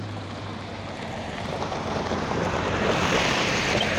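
Many hooves of a flock of sheep shuffling and trampling over a dirt road, a dense crackle of small steps that grows louder about halfway through as the flock crowds close.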